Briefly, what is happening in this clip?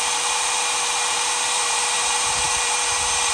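DeWalt trim router on a homemade gantry CNC machine spinning at high speed with a steady high whine, its bit engraving the outline of an instrument panel cutout into a test sheet.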